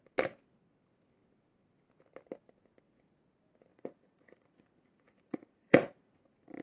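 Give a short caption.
Small white cardboard retail box being handled and opened by hand.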